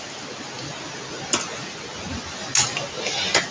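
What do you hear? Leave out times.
Computer keyboard keystrokes: about six sharp, isolated clicks spread out.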